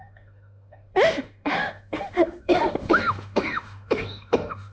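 A woman coughing in a fit of about ten short, harsh coughs that start about a second in and come faster toward the end.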